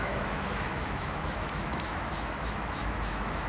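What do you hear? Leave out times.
Green felt-tip pen sketching on thin yellow tracing paper.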